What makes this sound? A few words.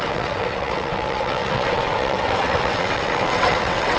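train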